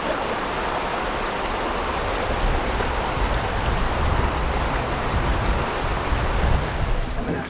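Steady rushing of river water, a dense even hiss with a low rumble under it, growing a little louder partway through.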